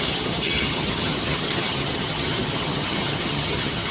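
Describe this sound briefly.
Steady even hiss of background noise, with a few brief rustles of handling.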